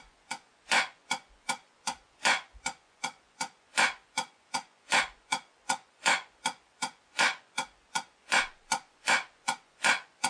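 A wooden drumstick strikes a drum practice pad in slow, even single strokes, about two and a half a second. These are soft taps and louder accent strokes, played left-handed in traditional grip. The accents fall on every fourth stroke, then every third, then every other stroke near the end: an 8-4-3-2 tap-accent pattern.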